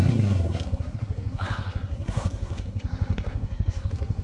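Honda Rubicon ATV's single-cylinder engine running at low revs, an even fast putter, as the quad rolls slowly down a dirt slope.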